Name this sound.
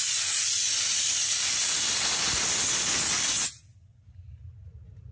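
steam cleaner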